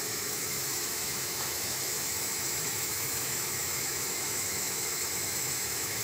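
Steady background hiss with no distinct sounds in it.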